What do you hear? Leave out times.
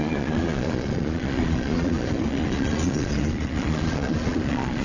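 Loaded open-top trash cars of a CSX freight train rolling past, a steady rumble with the wheels clicking rapidly over the rail joints.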